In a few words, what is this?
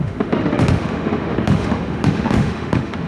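fireworks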